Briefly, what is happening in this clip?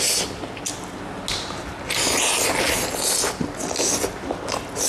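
A man chewing mouthfuls of rice and pork close to the microphone: irregular wet smacks, clicks and crunches.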